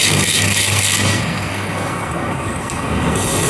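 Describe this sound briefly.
Wood being cut on a spinning lathe: a turning tool scraping and rasping against the rotating workpiece in several long passes, with short pauses between them.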